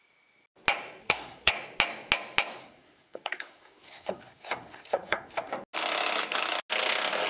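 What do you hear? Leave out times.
Hammer blows on the steel truck frame knocking out seized spring-shackle rivets.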